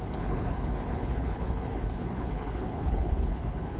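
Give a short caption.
Steady in-cabin road noise of a car driving at speed: a low rumble of tyres and engine.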